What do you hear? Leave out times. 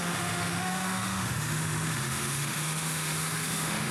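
Demolition derby cars' engines revving hard and easing off over and over, several at once, their pitch repeatedly rising and falling as the cars push and ram each other.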